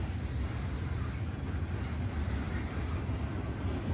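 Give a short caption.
Freight cars of a passing train rolling by, with a steady rumble of wheels on rail.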